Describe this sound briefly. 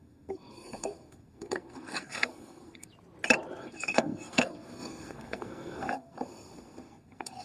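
Irregular metallic clinks, taps and scrapes of a wrench and steel parts being handled while bolting up parts of an old hay rake.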